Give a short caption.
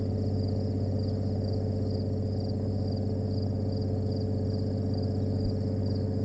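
A steady low hum with a high, evenly pulsing chirr of insects over it. No bird call is heard.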